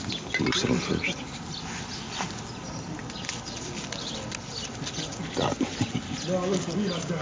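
Small clicks and light metallic clinks from a brass A/C can tapper being screwed onto a refrigerant can and handled. A faint pitched, voice-like sound comes in during the last couple of seconds.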